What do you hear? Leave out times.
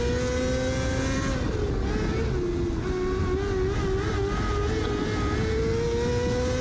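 Dirt-track race car engine at racing speed, heard from inside the cockpit.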